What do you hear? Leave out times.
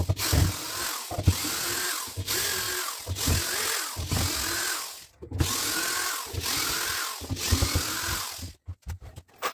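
Electric drill-driver backing the screws out of an OSB crate panel, run in many short bursts, its motor pitch rising and falling with each squeeze of the trigger.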